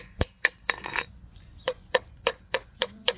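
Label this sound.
hammer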